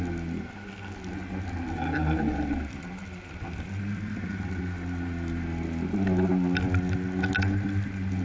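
Underwater drone with a low hum and several wavering tones that slowly rise and fall, typical of a boat's motor heard through the water. A few sharp clicks and one loud knock come near the end.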